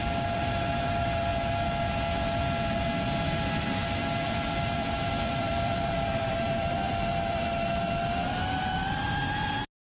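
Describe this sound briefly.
FPV quadcopter's motors and propellers whining steadily in flight over a rush of wind.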